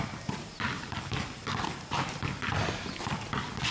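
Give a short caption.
Basketball dribbled hard on an outdoor court.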